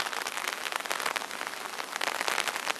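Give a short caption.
Rain falling steadily, a dense patter of small drop ticks, quiet.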